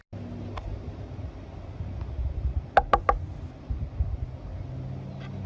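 Steady low outdoor rumble with three quick, high-pitched squeaks from a small animal a little over two and a half seconds in.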